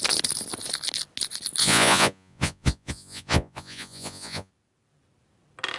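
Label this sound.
pencil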